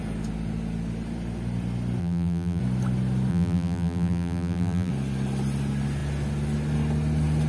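Car engine running while driving, heard from inside the cabin as a steady low drone that grows a little louder about two seconds in.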